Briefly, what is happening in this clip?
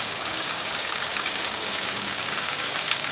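Heavy rain falling steadily on leaves and the ground, a dense even hiss with many individual drop ticks and no thunder.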